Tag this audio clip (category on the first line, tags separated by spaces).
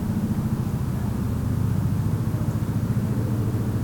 Sound effects > Vehicles
chopper copter flying helicopter ZoomF3